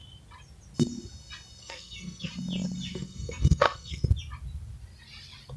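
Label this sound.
spoon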